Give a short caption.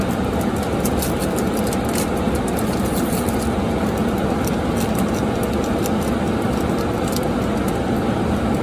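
Crinkling and ticking of a foil Pokémon booster-pack wrapper being handled and torn open, in scattered bursts, over the steady running noise of a car heard from inside its cabin.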